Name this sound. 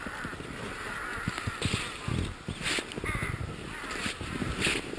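animal call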